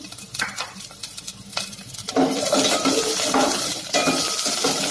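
Metal spatula scraping and clinking against a stainless steel pot as small onions are stirred in hot oil, over a light sizzle of the onions frying. The stirring gets busier about halfway through.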